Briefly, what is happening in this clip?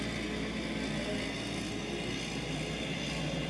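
A Claas Lexion combine harvester's diesel engine running as the machine drives past.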